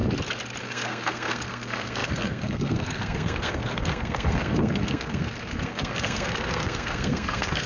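Raleigh Tekoa 29er hardtail mountain bike descending a rough dirt singletrack: tyres on dirt and the unsuspended frame and drivetrain clattering and rattling over the bumps, with rush of air on the microphone.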